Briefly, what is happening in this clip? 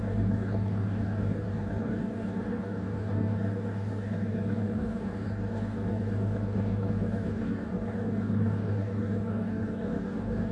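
A small bunker tanker's diesel engine running steadily underway.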